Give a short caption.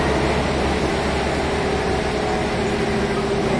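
Renault R312 city bus running, heard from inside the cabin: a steady engine drone whose note slowly falls.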